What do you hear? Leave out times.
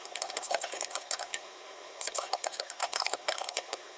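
Typing on a computer keyboard.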